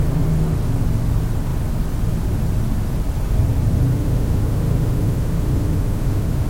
Soundscapes > Indoors
Large Room Daytime Ambience
A spacious daytime room ambience recorded in Tbilisi, featuring distant city traffic, subtle wooden floor clicks, and the characteristic soundscape of a Georgian courtyard. Natural, airy, and lightly urban. If you’d like to support my work, you can get all my ambience recordings in one pack on a pay-what-you-want basis (starting from just $1). Your support helps me continue creating both free and commercial sound libraries! 🔹 What’s included?
room, city, traffic